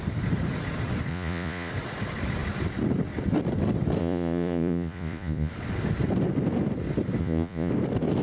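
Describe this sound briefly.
Gusty wind buffeting the microphone, mixed with a fast river's rushing water and the engine of a Lada Niva as the car wades out into the current.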